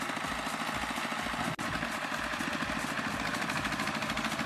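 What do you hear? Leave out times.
Single-cylinder diesel engines of several two-wheel walking tractors, Kubota ZT120 type, running together with a steady, rapid low pulse as they haul loaded trailers of rice sacks.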